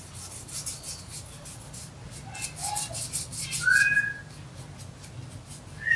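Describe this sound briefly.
A paintbrush stroking paint onto a cardboard letter.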